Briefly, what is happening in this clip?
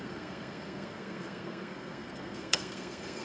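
Steady low mechanical hum of a machine shop's background.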